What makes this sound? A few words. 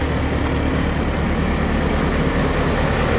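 truck engine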